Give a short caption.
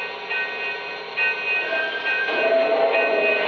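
Onboard sound system of a Lionel Legacy Camelback 4-6-0 O-scale model steam locomotive: the steam whistle blows two short blasts.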